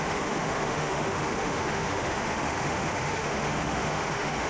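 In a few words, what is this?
diesel locomotive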